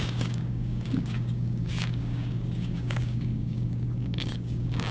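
Gloved hands handling a SorbaView adhesive film dressing, peeling it and pressing it down over an epidural catheter: a handful of short, scratchy rustles over a steady low hum.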